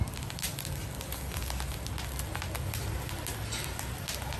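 Shellfish on the half shell cooking on a bed of hot sea salt in a wok, with scattered sharp pops and crackles over a steady low rumble of the heat underneath.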